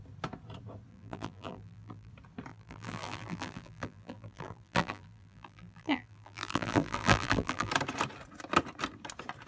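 Doll box packaging being worked by hand as a stuck accessory piece is pried at: a string of sharp clicks and rustles that gets busier and louder about halfway through.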